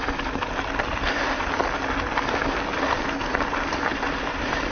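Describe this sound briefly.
Bicycle tyres rolling over a gravel dirt road: a steady crunching hiss full of small clicks and rattles.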